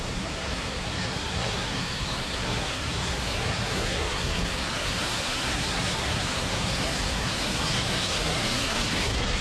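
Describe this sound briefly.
The Stuibenfall waterfall rushing close by.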